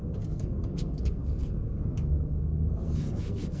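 A few faint slurps through a straw early on, then hands rubbing together briskly from about two and a half seconds in, a quick even run of swishes at roughly seven strokes a second. A low steady hum of the car interior sits under it all.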